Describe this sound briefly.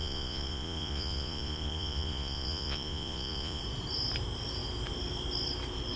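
Crickets calling at night: one steady, unbroken trill and, above it, another insect's rapid, repeated chirps, over a low steady background rumble.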